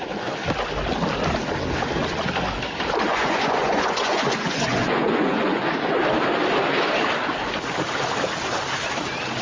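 Water splashing and churning hard as a tiger lunges and thrashes through it, with many sudden splashes over a steady rush of water.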